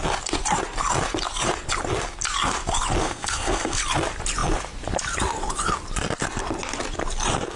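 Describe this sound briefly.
Close-miked biting and chewing of a block of frozen basil-seed ice: dense, continuous crunching and cracking.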